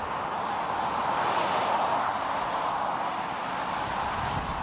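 Highway traffic going by: steady tyre and engine noise from a front-loader garbage truck driving past. The noise swells about two seconds in, and a deeper rumble builds near the end as a pickup passes close.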